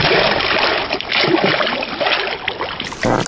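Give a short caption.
A hooked pike thrashing at the surface beside an inflatable boat, with repeated irregular water splashes.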